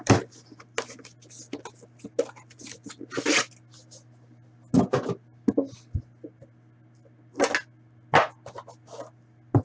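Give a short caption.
Hands handling a cardboard trading-card box and the pack inside it: irregular scrapes, rustles and sharp taps.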